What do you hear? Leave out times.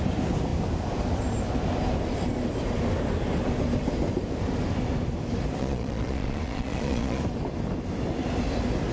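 CSX autorack freight cars rolling past close by: a loud, steady rumble of steel wheels on rail with a faint steady hum and occasional clacks over rail joints.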